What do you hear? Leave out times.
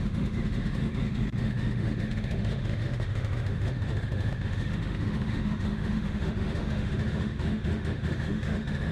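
Twin-turbo Ford Mustang SVT Cobra's 4.6-litre V8 idling steadily on a newly fitted idle air control valve, running very rich.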